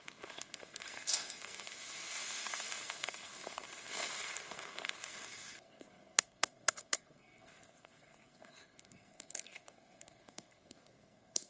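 Salt pouring from a plastic bag onto a metal tray, a steady hiss for about five seconds that cuts off suddenly. It is followed by scattered sharp clicks and taps, with an eggshell cracking near the end.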